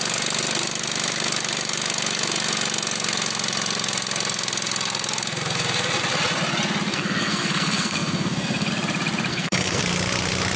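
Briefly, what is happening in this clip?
Garden tractor engine running under load while pulling a weight-transfer sled.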